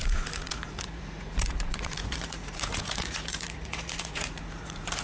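Ink-soaked protective paper sheet being peeled up and handled, crinkling in a string of sharp crackles, loudest at the start and again about one and a half seconds in.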